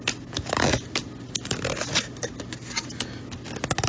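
Glossy trading cards flipped through by hand: faint, irregular clicks and short scrapes of card sliding against card.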